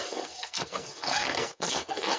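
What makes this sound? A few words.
balloon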